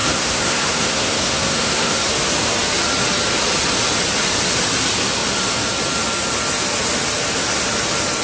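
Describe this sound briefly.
Stone flour mill plant machinery running: a steady, even rushing noise with faint steady hums.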